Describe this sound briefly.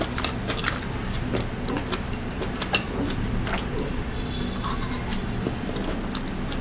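Close-up chewing and biting of soft fruit, mango chunks and berries, spooned from a glass bowl of fruit in liquid, with many small sharp clicks scattered through.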